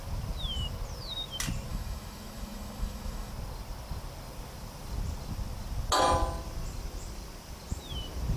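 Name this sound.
clang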